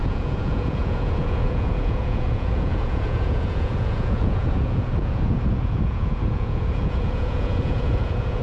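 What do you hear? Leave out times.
Suzuki V-Strom 650 XT's V-twin engine running at a steady cruising speed under a constant rush of wind and road noise.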